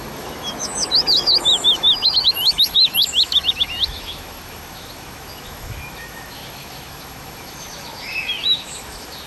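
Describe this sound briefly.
Songbird singing.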